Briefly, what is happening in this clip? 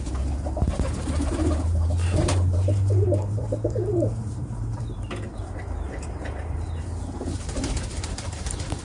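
Domestic pigeons cooing in a loft.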